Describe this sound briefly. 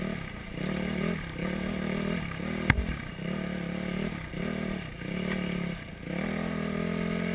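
Yamaha WR450F dirt bike's single-cylinder four-stroke engine revving up and down with the throttle while riding, the pitch dropping and climbing again over and over.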